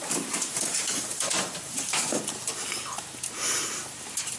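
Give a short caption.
Ferrets scampering and hopping about on the floor in play, the excited bouncing of a weasel war dance: irregular paw patter, scrabbling and light knocks.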